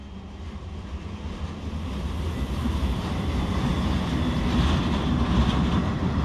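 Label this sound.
electric locomotive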